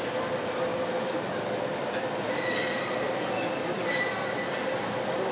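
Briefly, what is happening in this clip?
Overhead crane carrying a suspended railway car, a steady hum with a continuous tone, over crowd chatter.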